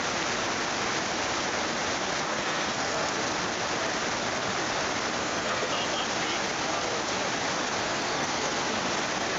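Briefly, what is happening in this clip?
Heavy rain pouring down in a dense, steady hiss that does not let up.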